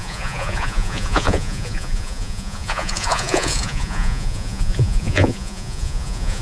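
Low wind rumble and water slapping around a fishing kayak at sea, with a few knocks of gear, the loudest about five seconds in, and a brief run of rapid ticking a little past halfway.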